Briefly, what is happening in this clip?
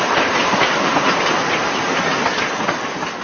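Furness Railway No 20, a Victorian 0-4-0 steam locomotive, working a train past: steam hiss over a quick, regular beat of exhaust, growing louder as it approaches and fading as it draws away.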